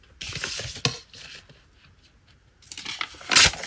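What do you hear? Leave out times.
Sheet of tea-dyed paper being torn by hand along a ruler's edge.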